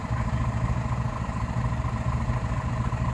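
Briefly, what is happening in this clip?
Steady hissing of fire hoses and a burning thatched roof over a low engine hum.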